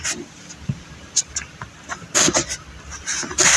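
Stylus writing on a tablet screen: a few light taps, then two short scratchy strokes about two and a half and three and a half seconds in, as a tick mark and a circled letter are drawn.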